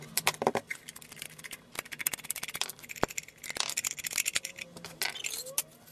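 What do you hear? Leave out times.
Guitar effects pedal being taken apart by hand: irregular clicks, scrapes and small metallic rattles as screws, nuts and washers come off and the folded aluminium enclosure is handled.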